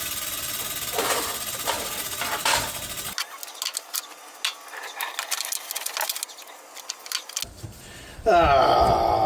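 Metal tools and parts clinking and rattling on a workbench as they are handled, as sharp separate clicks. About eight and a half seconds in comes a louder whirring that falls in pitch.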